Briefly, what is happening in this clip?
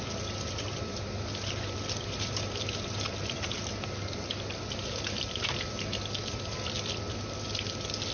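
Water running steadily from a chewed-up garden hose, pouring and splashing, with many small splashes, over a steady low hum.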